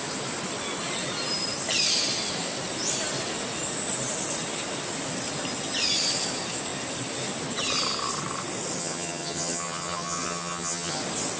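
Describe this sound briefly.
Outdoor forest ambience: a steady hiss.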